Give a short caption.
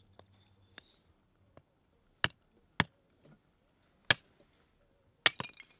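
Hatchet chopping small sticks of firewood into kindling.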